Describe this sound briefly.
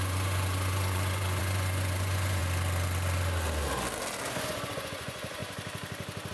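Makita EP52 plate compactor's Subaru Robin EX13 single-cylinder engine running steadily.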